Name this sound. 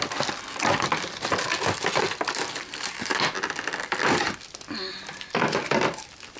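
plastic packaging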